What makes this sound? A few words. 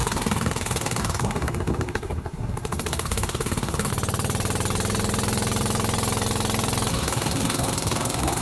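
boat engine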